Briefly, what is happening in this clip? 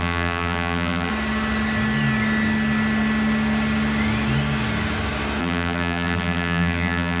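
Tormach 1100 CNC mill roughing a bolt knob under flood coolant: a steady spindle hum over the hiss of the cut and coolant spray.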